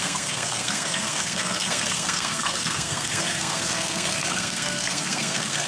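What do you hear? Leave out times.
Water trickling steadily in a backyard pond, a faint, even hiss.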